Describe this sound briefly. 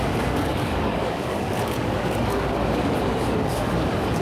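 Indistinct background voices over a steady low rumble of room noise in a large sports hall.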